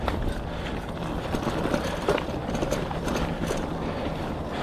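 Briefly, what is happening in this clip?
Bicycle rolling along a dirt trail: steady rolling noise from the tyres and bike, with scattered clicks and knocks as it rattles over bumps.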